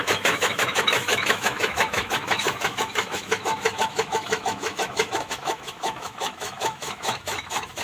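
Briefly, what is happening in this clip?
Electric-motor-driven chaff cutter (fodder chopper) running.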